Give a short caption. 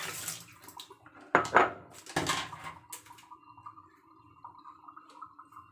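Kitchen handling sounds: a stainless steel pot, its lid and utensils clinking and knocking irregularly.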